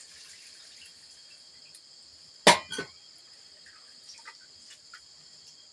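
Crickets chirring steadily in the background. About two and a half seconds in, a steel container is set down on the floor with a sharp clank, followed by a smaller knock.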